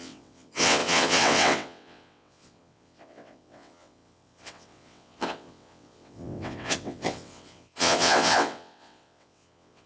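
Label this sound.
ratchet wrench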